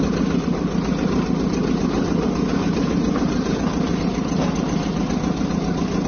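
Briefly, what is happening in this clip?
Engine of a small narrow-gauge locomotive running steadily with a rapid, even beat as the locomotive travels along the track, heard close up from the driving position.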